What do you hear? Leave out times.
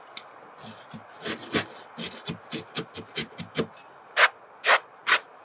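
Hand saw cutting through a squared timber log in runs of quick back-and-forth strokes, with chisel cuts into the wood.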